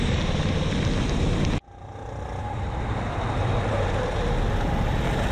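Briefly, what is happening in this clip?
Go-kart engine running hard at rising and falling revs, heard from a camera mounted on the kart.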